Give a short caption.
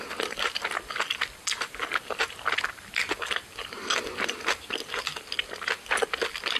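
Close-miked chewing of a Korean bossam wrap, boiled pork rolled in a cabbage leaf, with a steady stream of crisp crunches.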